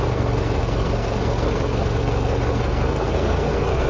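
1926 Ford Model TT's four-cylinder flathead engine idling steadily just after starting, with a little choke applied.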